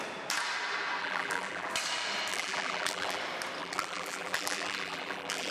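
Ball hockey sticks clacking against the hard plastic ball and the rink floor: a string of sharp knocks, roughly one every half second, over steady background noise.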